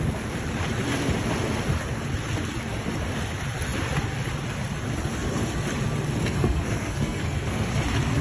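Wind buffeting the microphone over the steady drone of a passing center-console motorboat's engine, with waves washing in the background; the boat grows slightly louder toward the end.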